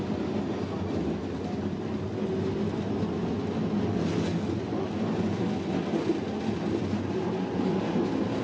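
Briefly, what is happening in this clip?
Articulated tram running along, heard from inside the car: a steady rumble of the wheels on the rails.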